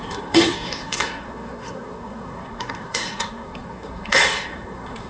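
Sharp plastic clicks from fingers handling the opened Sony ICF-C212 clock radio and pressing on its circuit board and buttons: two loud clicks, about half a second in and near the end, with a few fainter ticks between. A faint steady low hum runs underneath.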